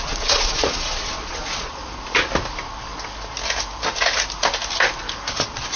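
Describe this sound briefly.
Hands opening a Panini Limited football card hobby box and tearing open the foil pack wrapper inside: scattered crinkles, tears and light clicks of cardboard and foil.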